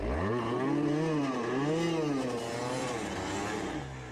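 Yamaha TDR 125's two-stroke single-cylinder engine revved hard. The pitch climbs steeply at the start, swells and dips twice, then eases off near the end, with the rear wheel spinning for lack of grip on the slippery ground.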